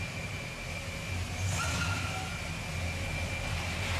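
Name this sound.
car engine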